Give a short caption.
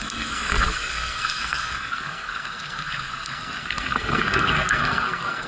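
Scuba regulator breathing heard underwater.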